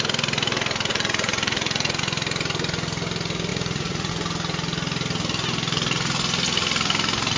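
A boat's outboard engine running steadily at speed, a low even drone over a hiss.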